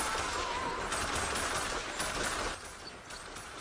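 Rapid rifle fire in a film soundtrack: a dense string of shots, loud for nearly three seconds and then thinner. A woman's high, wavering sung note fades out under the shots in the first second.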